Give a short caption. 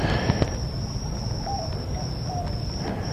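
An insect trilling steadily at a high pitch, with a few brief gaps, over faint outdoor ambience.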